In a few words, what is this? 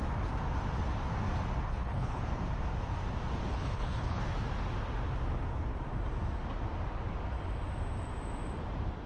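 traffic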